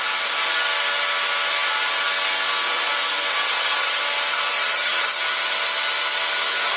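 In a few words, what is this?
fan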